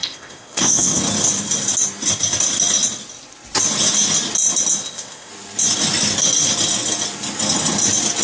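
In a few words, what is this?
hand mixer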